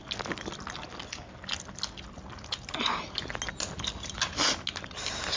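Eating at the table: a large cooked chicken in gravy being torn apart by hand and chewed, heard as irregular small wet clicks and squelches with no steady sound.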